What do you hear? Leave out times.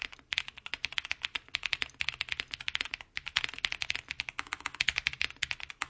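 Steady fast typing on a 65% mechanical keyboard with lubed Ashkeebs Alexandrite long-pole linear switches, fitted in a QwertyKeys QK65 with an FR4 plate, foam and ABS keycaps.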